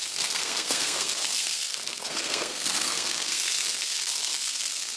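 Boots sliding and skidding down a steep slope of loose scree: a continuous crunching and rattling of gravel under the feet.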